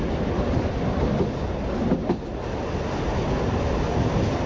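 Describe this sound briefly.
A train running on rails: a steady rumble with occasional clicks from the wheels.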